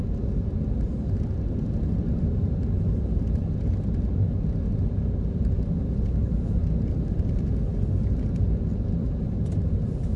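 Steady low rumble of a car's engine and tyres heard from inside the cabin while driving slowly on a snow-packed road.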